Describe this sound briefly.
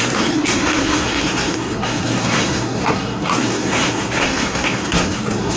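Gloved hands tearing braised pig's trotter (jokbal) apart and chewing it: scattered small wet clicks, crackles and plastic-glove rustles, with a faint steady hum underneath.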